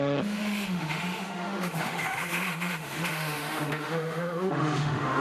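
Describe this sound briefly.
Small rally cars, including a Renault Clio and a Peugeot 208, passing one after another at full throttle on a stage. Each engine rises in pitch and drops back several times as the driver shifts up through the gears.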